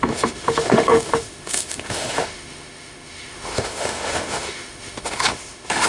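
Paper packaging rustling and crinkling in short, irregular bursts as items are handled, with scattered light clicks.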